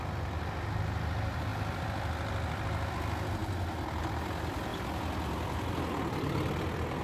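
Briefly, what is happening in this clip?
Diesel engines of farm tractors and a combine harvester passing slowly close by at low revs, a steady low engine sound with no pauses.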